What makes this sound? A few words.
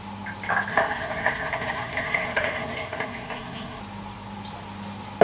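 pouring liquid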